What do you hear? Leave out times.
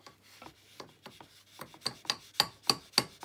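Hammer blows driving a bushing housing onto the output shaft of a 200-250 cc ATV gearbox.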